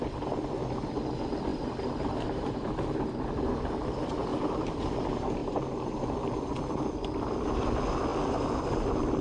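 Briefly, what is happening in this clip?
Fat bike rolling along a trail.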